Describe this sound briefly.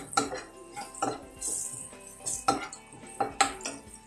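Sliced onions and spices sizzling in oil in a non-stick frying pan while a spatula stirs, scrapes and taps against the pan.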